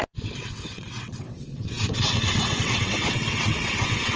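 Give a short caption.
A small fishing boat's engine running under way, loud with a fast, even firing.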